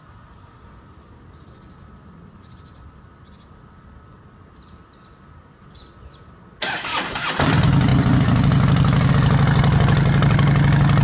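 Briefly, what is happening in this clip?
Harley-Davidson Softail Heritage Classic V-twin with a Samson True Duals Mini Cholo full exhaust.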